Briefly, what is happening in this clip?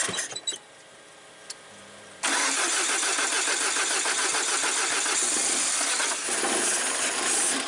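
The VAZ-2110's eight-valve carburettor four-cylinder is cranked on the starter in three attempts.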